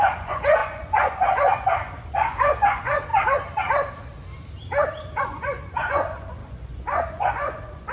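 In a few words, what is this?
dog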